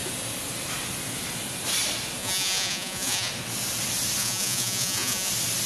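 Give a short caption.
Industrial washer and dryer system running: a steady hiss over a low machine hum.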